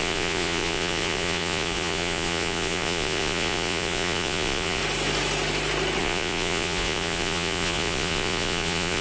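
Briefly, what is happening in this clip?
Tractor engine running steadily at about 1,650 RPM, driving a mobile sawmill's saw through its PTO shaft while the blade cuts a thick log.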